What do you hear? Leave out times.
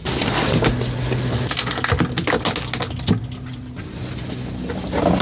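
Handling noises from a Wi-Fi extender install: scattered clicks, knocks and rustles as cables and connectors are plugged into a small plastic extender unit and moved about among the boat's wiring and lockers.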